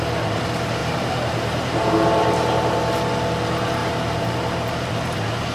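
Large bell in the Peace Tower on Parliament Hill striking once about two seconds in, its ring hanging on and slowly fading, likely one of the hour strokes at five o'clock. A low steady hum lies underneath.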